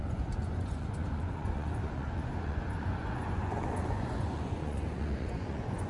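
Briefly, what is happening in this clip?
City street traffic: a steady low rumble of passing cars and idling engines, with people's voices nearby.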